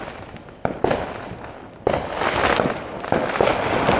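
Backyard fireworks going off close by: several sharp bangs at uneven intervals, with a hissing rush between them from about two seconds in.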